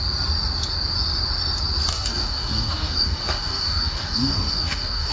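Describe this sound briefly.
Crickets trilling steadily, one continuous high-pitched ring, with a few faint clicks and a brief low murmur of a voice.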